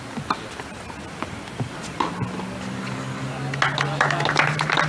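A sharp knock about two seconds in, then hand clapping from a few spectators for about a second and a half near the end.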